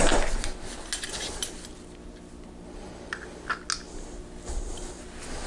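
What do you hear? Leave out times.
Scattered clinks and knocks of a metal spoon against glass, a jar of minced garlic and a glass mixing bowl being handled.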